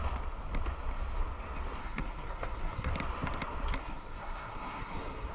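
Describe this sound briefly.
Fast, high river water rushing steadily around a paddled boat, with wind buffeting the microphone and frequent sharp clicks and knocks scattered throughout.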